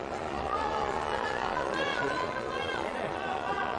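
Indistinct chatter of several people talking at once, with no clear words, at a steady level.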